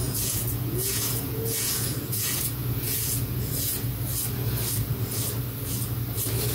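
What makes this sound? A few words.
safety razor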